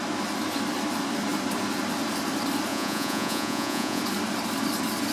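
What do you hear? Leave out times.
A steady, unchanging mechanical hum and hiss. No separate scrape of strokes stands out.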